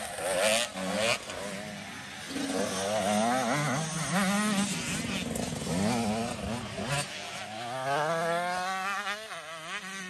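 Off-road dirt bike engines revving up and down as riders work the throttle through a muddy enduro course, the pitch rising and falling every second or so. Near the end, one engine climbs steadily in pitch as it accelerates.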